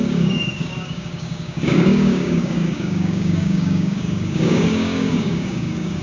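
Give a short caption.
A motor vehicle engine running, its revs rising and falling several times.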